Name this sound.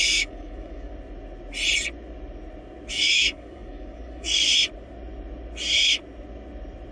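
barn owl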